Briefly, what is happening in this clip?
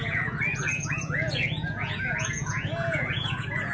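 Several caged white-rumped shamas (murai batu) singing at once: a dense mix of rapid whistled notes and chirps.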